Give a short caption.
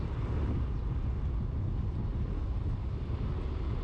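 Running engine and road and wind rumble of a moving vehicle, heard from on board.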